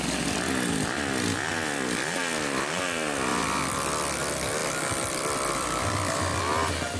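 Motorcycle engine revving hard on a steep dirt hill climb, its pitch rising and falling several times in quick succession, then holding a high steady note until it drops away shortly before the end.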